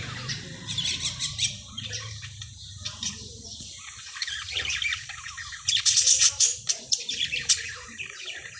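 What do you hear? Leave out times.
A flock of budgerigars chirping and chattering.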